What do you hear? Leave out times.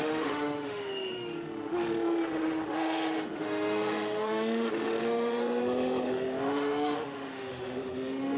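Racing car engine accelerating hard through the gears: its pitch climbs and drops sharply at each upshift, several times over.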